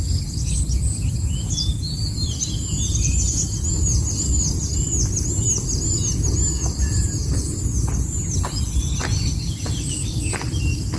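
Rural ambience: a steady high insect drone, with a bird repeating short arched chirps about twice a second from about two seconds in to about seven. Later, a few faint sharp clicks come as a person walks up on the soil.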